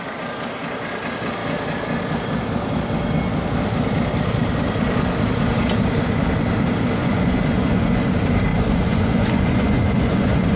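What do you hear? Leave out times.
BB 63000-class diesel shunting locomotive running as it draws closer, its engine growing steadily louder.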